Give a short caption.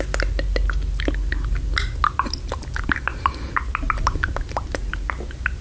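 Close-miked mouth sounds from silently mouthed words.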